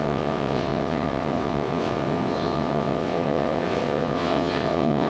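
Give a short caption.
A long metal ladle knocks and scrapes against a large aluminium cooking pot as thick tomato masala with herbs is stirred, over a steady roar.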